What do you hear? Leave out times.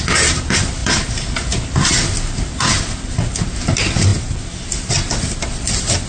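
Hands kneading soft dough on a wooden worktop.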